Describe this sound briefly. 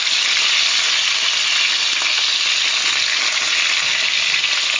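Hot oil sizzling steadily in a frying pan.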